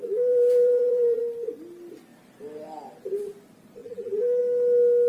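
Young puter pelung dove cooing: two long calls about four seconds apart, each starting with a few quick broken notes, then one long held note that drops lower at the end, with a short run of broken notes between the two calls.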